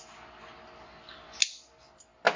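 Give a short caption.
Scattered small clicks and taps over a faint steady hum.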